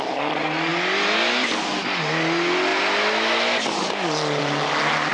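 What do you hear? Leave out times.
Hillclimb race car engines at full throttle: one car accelerates away through the gears, its pitch climbing and dropping at each shift.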